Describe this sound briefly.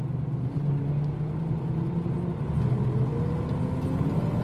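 Nissan Diesel KL-UA452MAN city bus diesel engine running.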